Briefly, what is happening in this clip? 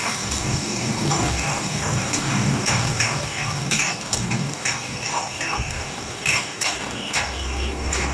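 Chopped green chillies, small onions, garlic and curry leaves sizzling in hot oil in a coated kadai as they are sautéed, a spatula stirring them and scraping and knocking against the pan.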